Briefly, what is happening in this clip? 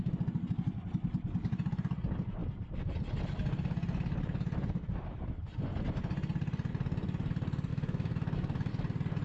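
Motorized outrigger boat's engine running steadily while the boat is underway.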